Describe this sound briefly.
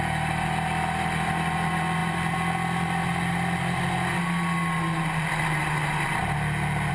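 Race car engine at speed, heard from inside the cockpit: a loud, steady engine note over wind and road noise.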